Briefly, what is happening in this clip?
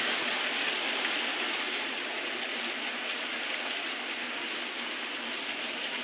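Model railway diesel locomotive hauling a train of goods wagons over the layout: a steady hiss of wheels and motor running on the track that slowly fades as the train moves away, with faint scattered clicks from the wheels crossing rail joints and pointwork.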